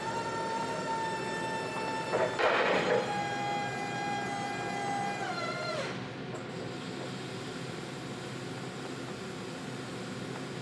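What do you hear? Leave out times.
Electric hydraulic pump motor of a 2010 Caterpillar EP25KPAC electric forklift whining as the mast lifts the forks.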